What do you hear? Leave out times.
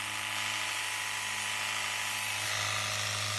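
18-volt cordless battery-powered water pump switching on abruptly and running steadily with an even motor hum and whine. Its pressure-washer jet hisses as it sprays the fins of an air-conditioner evaporator coil.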